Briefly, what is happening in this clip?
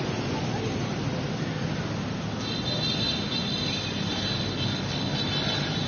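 Road traffic running steadily alongside: a continuous hum of car engines and tyres.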